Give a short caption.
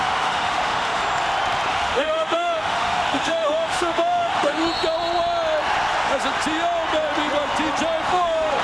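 Home basketball crowd cheering in a continuous loud roar of many voices, with whoops through it, in reaction to a long three-pointer that has just gone in.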